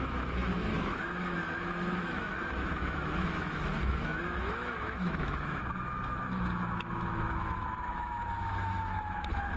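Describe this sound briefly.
Midget race car engine heard close up from its own cockpit, running at low speed in a pack of other midgets, its pitch slowly rising and falling with throttle.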